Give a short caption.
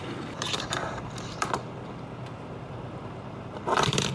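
Small clicks and taps of metal tweezers against the plastic seats of an N scale passenger car interior.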